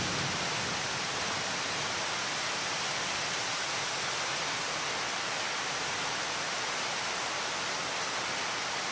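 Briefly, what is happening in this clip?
Heavy thunderstorm rain falling, a steady even hiss.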